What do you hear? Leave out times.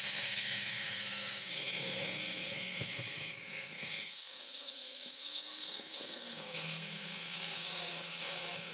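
Handheld angle grinder with a flap disc grinding a metal gear segment clamped in a bench vise: a loud, harsh hiss over the motor's hum.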